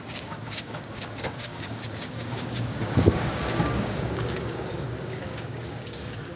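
Coconut milk simmering in a pan, with bubbles popping in a steady run of small crackles. A single louder knock about halfway through.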